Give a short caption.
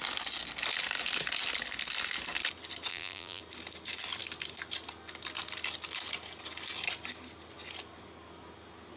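Gold foil wrapper being crinkled and peeled off a round chocolate.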